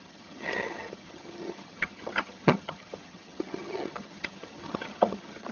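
Scattered small clicks and taps of plastic and metal parts being handled as a chainsaw's trigger linkage is fitted back in, with a short sniff just under a second in.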